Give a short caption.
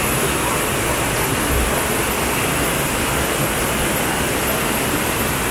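Rocky mountain stream rushing over stones and small cascades: a steady, even hiss of running water.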